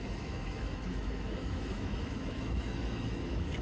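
Steady low rumble of a stationary car's interior, with a few faint light clicks near the end.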